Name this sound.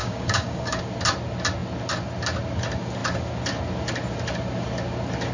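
hand tap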